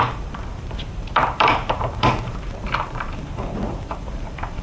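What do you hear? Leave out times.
Small clicks and taps of a wheel, axle nut and skate tool being handled on an electric skateboard's truck.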